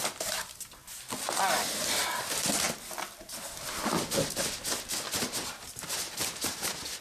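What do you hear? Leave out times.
Large cardboard shipping box being handled: flaps rustling and scraping as the box is turned upside down and lifted off the appliance inside, with irregular knocks of cardboard.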